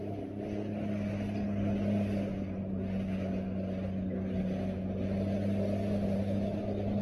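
Jet ski engine running at a steady speed, a constant humming drone.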